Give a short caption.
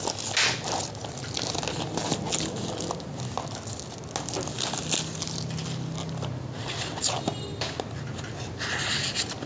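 Cardboard box and plastic packaging being handled: irregular crinkling and crackling with a few sharper snaps.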